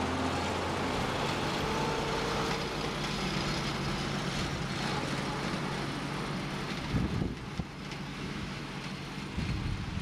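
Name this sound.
tractor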